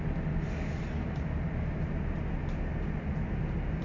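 Steady low drone of running machinery, with a few faint ticks.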